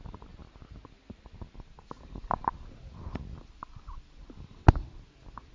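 Low rumbling handling noise with scattered small clicks and knocks, and one sharp thump about four and a half seconds in that is the loudest sound.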